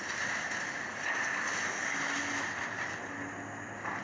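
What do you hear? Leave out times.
Demolition of a brick building by a tracked excavator: its diesel engine runs steadily under repeated bursts of crunching and clattering as masonry and debris are torn and dropped.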